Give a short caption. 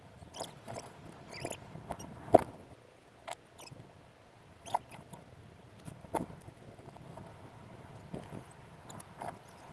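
Mountain bike rattling over paving: scattered sharp clicks and knocks from the frame and parts.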